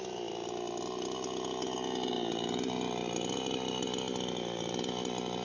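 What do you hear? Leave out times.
A New West two-stroke chainsaw cutting through a sonokeling (Indian rosewood) branch, its engine under load with a wavering pitch.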